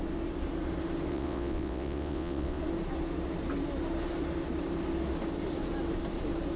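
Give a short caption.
Inside a long-distance coach travelling on the road: a steady engine and road drone, with a constant hum and a deep rumble that hold unchanged throughout.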